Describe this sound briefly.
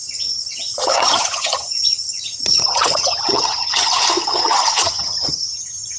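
Water splashing and sloshing in a flooded paddy field. For most of the time it is scattered short splashes as a yoked pair of bullocks shift their feet in shallow water.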